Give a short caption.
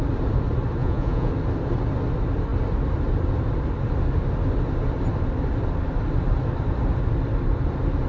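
A car being driven at a steady pace: a constant low engine hum and road rumble.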